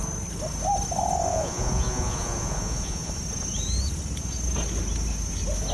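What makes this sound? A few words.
dove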